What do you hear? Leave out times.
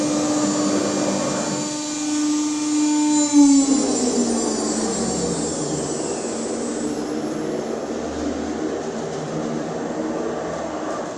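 Motionmaster 5-axis CNC router running, its spindle giving a steady high whine over the hum of the moving axes, with brief dips as the head changes moves.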